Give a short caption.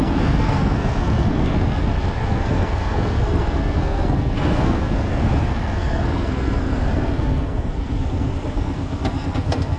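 Motorcycle being ridden steadily along a road: a loud, constant rush of wind and road rumble on the bike-mounted microphone, with the engine underneath.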